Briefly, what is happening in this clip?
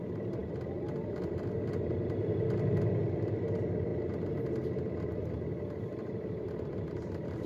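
2021 Nova Bus LFS hybrid city bus idling at a stop with a thin steady whine over the engine.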